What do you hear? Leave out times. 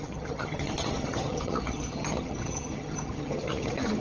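Several cats eating from small ceramic bowls: scattered soft clicks and ticks of chewing, licking and tongues and teeth against the bowls, over a faint steady hum.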